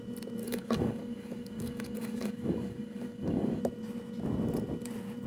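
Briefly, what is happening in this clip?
Blue painter's tape being peeled and crumpled off a painted wooden popping cork: irregular crackling and rustling of the tape.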